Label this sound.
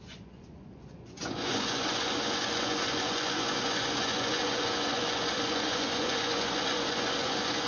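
milling machine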